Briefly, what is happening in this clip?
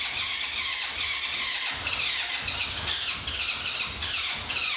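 Honda CB750 inline-four motorcycle engine running.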